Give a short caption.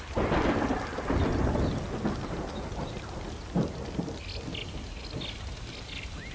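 Thunderstorm ambience: steady rain.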